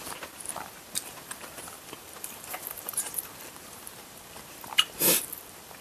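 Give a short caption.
Close-miked eating: chewing and small clicks of metal chopsticks against dishes while eating stir-fried soondae and buckwheat noodles, with a few short, loud noisy bursts.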